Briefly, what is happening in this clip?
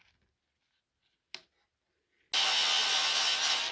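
Light clicks and clinks as a flap disc is changed by hand on an angle grinder, its flange nut undone and refitted.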